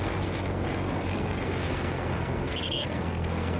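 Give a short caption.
Motorcycle engine running steadily at cruising speed, with heavy wind rush on the microphone.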